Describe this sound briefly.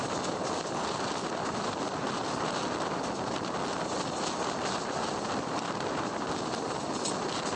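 Steady rumble and rush of a passenger train running at speed, wheels on the rails, heard from the coach window with wind noise on the microphone.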